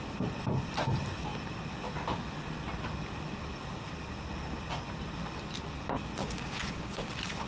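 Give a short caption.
Wooden spoon knocking and clicking against a wooden bowl as seasonings are spooned onto chopped onion and the mixture is stirred.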